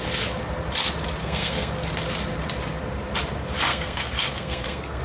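Footsteps through dry scrub and brush, giving irregular crunches and snaps of twigs and leaves, about one a second.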